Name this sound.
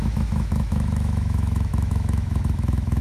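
car engine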